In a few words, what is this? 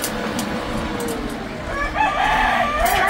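rooster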